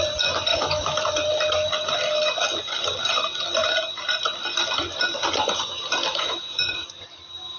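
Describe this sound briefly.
A wire whisk is beaten by hand through thick creamed batter in a glass bowl, making rapid scraping clicks of wire against glass.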